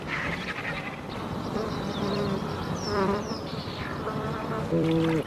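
Wild animal sounds: a steady buzz of insects with scattered bird chirps and a warbling trill, and a short, loud, low call about five seconds in.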